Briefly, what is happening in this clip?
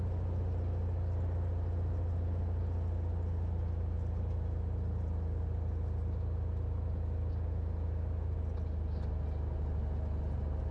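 Cessna 182's six-cylinder piston engine and propeller, heard from inside the cabin, running at a steady low idle while the plane taxis onto the runway.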